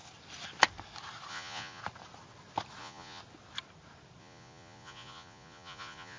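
A hunting rifle being handled and readied on a rest: one sharp click about half a second in, then a few lighter clicks and faint rustling.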